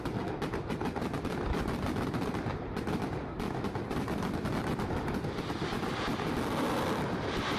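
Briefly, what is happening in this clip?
Fireworks barrage.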